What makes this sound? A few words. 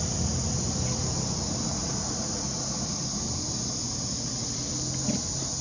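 monkey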